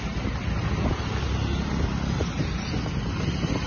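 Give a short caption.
Steady low rumble of wind buffeting the microphone, mixed with engine and road noise, from a vehicle travelling along a road at speed.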